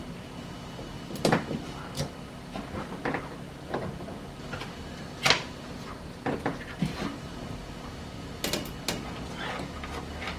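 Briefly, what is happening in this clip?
Scattered clicks, knocks and rustles of hands working behind a car's front bumper, cinching down the ties that hold a toll transponder. The sounds are irregular, with a few louder knocks spread through.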